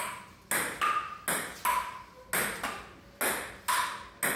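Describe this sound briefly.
Table tennis rally.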